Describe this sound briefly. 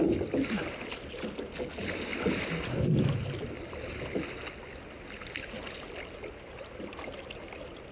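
Drift-boat oars dipping and pulling through river water.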